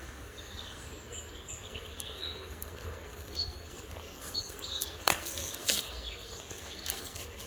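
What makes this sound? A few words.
RC car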